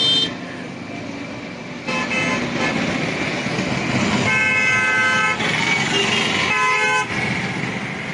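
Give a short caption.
Vehicle horns honking several times.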